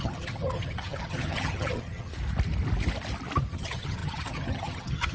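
A small boat moving through still floodwater: low rumbling water and lapping against the hull, with a few short knocks.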